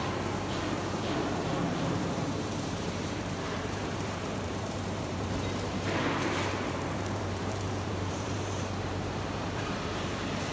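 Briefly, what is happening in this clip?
Robotic gas-shielded arc welders at work: a steady hiss of the welding arcs over a constant low hum.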